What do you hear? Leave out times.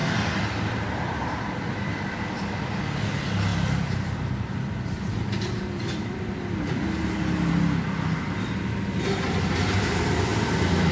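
Steady road-traffic noise with engine hum, continuing without a break.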